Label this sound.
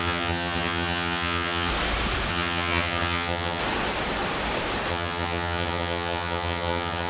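ambient noise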